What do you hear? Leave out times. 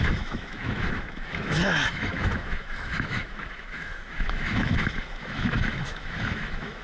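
Fast river water rushing and splashing around a kayak in choppy current, with paddle blades dipping and pulling through the water. Wind rumbles on the microphone.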